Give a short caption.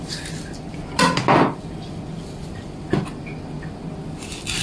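Kitchen knife filleting a mackerel on a plastic cutting board.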